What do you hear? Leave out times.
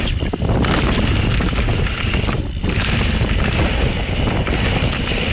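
Wind buffeting the camera microphone with a steady rumble, as from a mountain bike running down a dirt trail.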